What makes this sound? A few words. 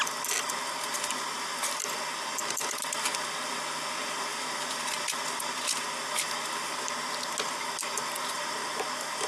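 wood handling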